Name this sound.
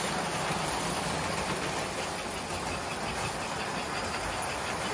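toy train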